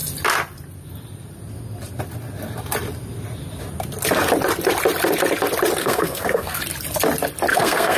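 Water sloshing and splashing in a basin as toy trucks are swished through it by hand to wash off mud. A short splash at the start, a few quiet seconds, then busy, continuous splashing from about four seconds in.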